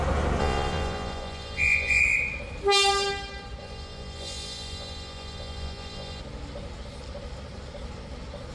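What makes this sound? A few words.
model train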